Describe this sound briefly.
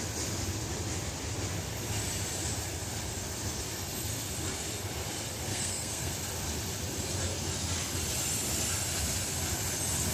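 Freight cars of a passing CSX train rolling by close at hand: a steady rumble of steel wheels on the rails, with a high wheel squeal on top.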